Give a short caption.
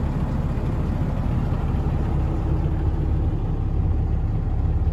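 Freightliner M2 106 truck engine idling steadily, heard close at the open engine bay.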